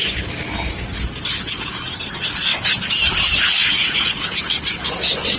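A flock of gulls calling, many high cries overlapping in a dense, irregular chatter.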